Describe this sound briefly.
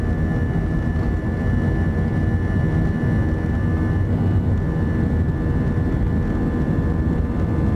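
Airbus A320-200's jet engines at takeoff thrust heard inside the cabin during the takeoff roll.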